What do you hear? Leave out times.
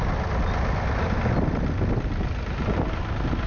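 1969 David Brown 780 Selectamatic's 2.7-litre three-cylinder diesel engine running steadily under load, pulling a two-furrow mounted plough through the ground.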